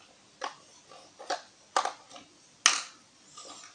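Hard plastic clicks and knocks from a take-apart toy truck being worked with its plastic toy screwdriver: four sharp clicks spaced irregularly, about half a second to a second apart, the last one the loudest, with a few fainter taps between.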